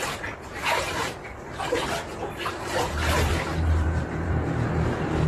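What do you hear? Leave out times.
Water sloshing and splashing in a plastic bucket as it is worked by hand, in irregular splashes.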